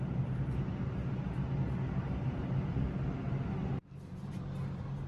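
Steady low background rumble and hum, with no distinct events; it cuts off abruptly about three and a half seconds in and returns a little quieter.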